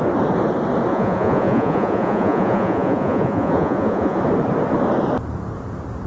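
Loud, steady rush of a rocky stream's flowing water. It cuts off abruptly near the end to a quieter background.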